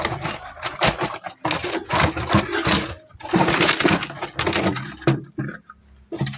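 Irregular clattering and knocking of hard objects being handled: a dense run of sharp cracks and knocks that thins out about six seconds in.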